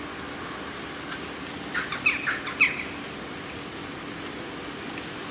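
A bird giving short, sharp calls: a few about one and a half seconds in, then a quicker run of them near the end, over a steady low background hum.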